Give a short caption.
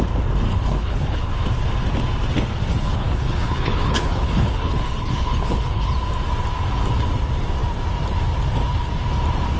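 Wind buffeting the microphone and road noise while riding a bicycle, with a steady high whine throughout and scattered clicks and knocks.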